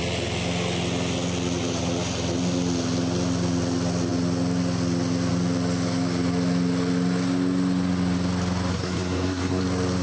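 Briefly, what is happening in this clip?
Small lawn mower engine running steadily at constant speed.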